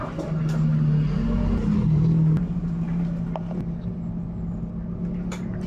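A motor engine runs with a steady low drone, stepping in pitch and growing louder until about two and a half seconds in. It then drops suddenly to a quieter, steady running. A short click comes about three and a half seconds in.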